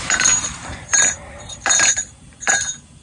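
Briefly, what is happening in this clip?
Ice-fishing rattle reel jingling in about six short, irregular bursts of metallic ringing as a fish takes the bait and pulls line: the sign of a bite.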